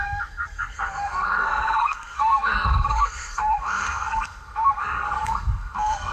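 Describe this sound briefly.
Animal calls.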